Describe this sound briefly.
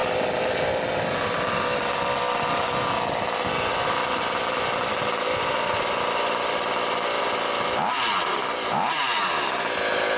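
Bored-out 36cc Rovan two-stroke scooter engine with a tuned expansion pipe and silencer, running and revving.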